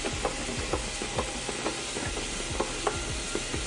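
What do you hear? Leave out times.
Tap water pouring steadily into a plastic tub of foamy dye water.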